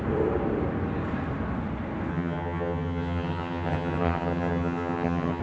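Volkswagen Golf R32's 3.2-litre VR6 engine running steadily at low revs as the car rolls slowly up to the drag-strip start line.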